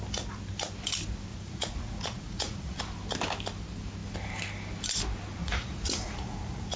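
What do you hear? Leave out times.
Hairdressing scissors snipping through wet hair as a fringe is cut and textured.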